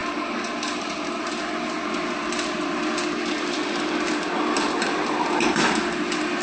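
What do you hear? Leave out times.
Steak sizzling under the infrared top burner of a Klarstein Steakreaktor grill running at over 800 °C, with scattered sharp pops and crackles of spitting fat.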